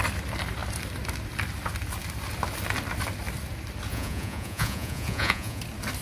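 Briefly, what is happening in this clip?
Steel two-wheeled hand cart loaded with a log, pushed over a dirt yard, giving irregular clicks and knocks over a steady low rumble.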